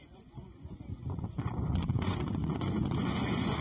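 Wind buffeting the microphone: faint voices at first, then about a second and a half in the noise jumps up loud and stays steady.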